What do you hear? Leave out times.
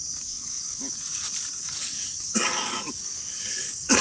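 Insects droning steadily at a high pitch from the lake's vegetation.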